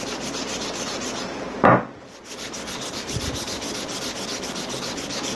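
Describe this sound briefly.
A metal bracket being hand-sanded.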